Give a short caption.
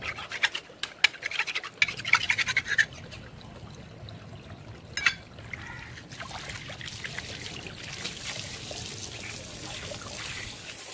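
Water running and trickling over a rusty steel mason's trowel, with a few sharp clicks as the trowel is handled.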